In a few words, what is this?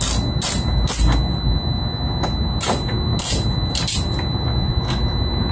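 ratchet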